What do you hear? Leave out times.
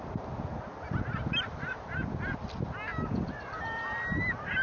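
Geese honking.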